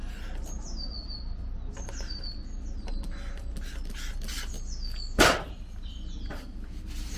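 Short hissing spritzes from a hand trigger spray bottle misting water, the sharpest and loudest about five and a half seconds in. A small bird sings repeated short falling chirps in the background.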